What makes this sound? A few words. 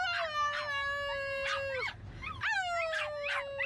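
dog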